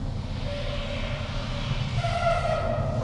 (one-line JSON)
{"title": "playing the great flag pole, Heybeliada", "date": "2010-03-01 17:09:00", "description": "microphones places inside reveal a great echo while playing", "latitude": "40.87", "longitude": "29.09", "altitude": "121", "timezone": "Europe/Tallinn"}